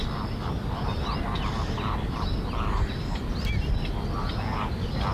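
Wetland birds calling: short, harsh calls repeated a few times a second, with high, thin chirps of small birds over them and a low steady rumble underneath.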